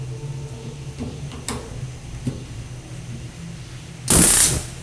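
A few light clicks over a faint low hum, then about four seconds in a sudden loud burst of hiss that lasts about half a second and fades out.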